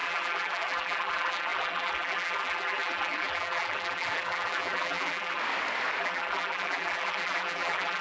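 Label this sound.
crowd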